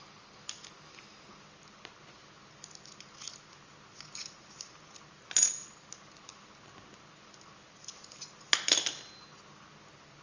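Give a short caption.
Small hard plastic model-kit parts clicking and tapping as they are handled and fitted together.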